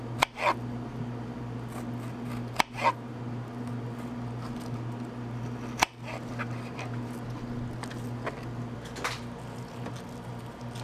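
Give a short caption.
A knife slicing through a peeled kiwi and striking the cutting board.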